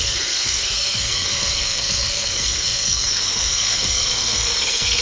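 Homemade battery-powered electric chainsaw with a 24-volt DC motor running steadily with a high whine while cutting into an orange-tree branch.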